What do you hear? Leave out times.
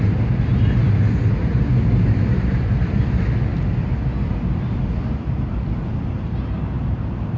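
Outdoor city ambience by a river.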